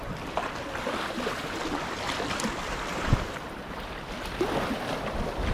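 Sea kayak moving over choppy sea: steady water lapping and splashing around the hull and paddle, with wind on the microphone and a few short low thumps, the strongest about three seconds in.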